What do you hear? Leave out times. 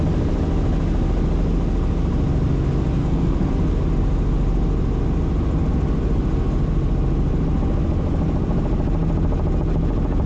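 Helicopter in flight: its engine and rotor make a loud, steady, unchanging noise.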